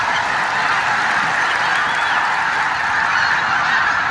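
A large flock of geese honking together in a dense, steady din of overlapping calls.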